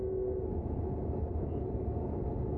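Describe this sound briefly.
Running sound inside a Sotetsu 9000 series electric train: the whine of its Hitachi IGBT inverter and right-angle cardan drive over the rumble of wheels on rail.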